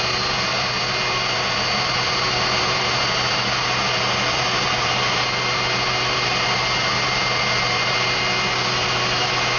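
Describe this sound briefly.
Westinghouse J34 turbojet running steadily at part throttle, pushing a pontoon boat: a continuous even roar with a steady high compressor whine over it.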